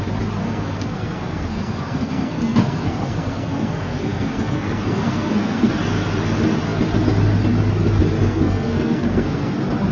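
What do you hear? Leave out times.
Street traffic.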